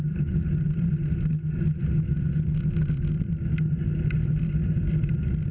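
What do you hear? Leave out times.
A vehicle travelling along a road at steady speed: a constant low drone with road and wind noise underneath.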